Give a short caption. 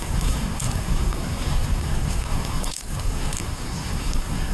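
Irregular sharp snaps and crackles of dry twigs and leaves from a small open fire of dry grass and twigs and from dry twigs being handled beside it.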